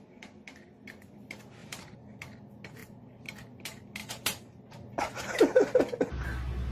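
A run of irregular sharp clicks, then a cat gives a loud, noisy vocal outburst with a wavering pitch lasting about a second. Near the end the sound cuts to a steady low hum.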